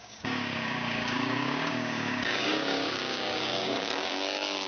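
Speedway motorcycle engine revving, its pitch rising and falling as the bike rides the dirt track; the sound starts abruptly about half a second in.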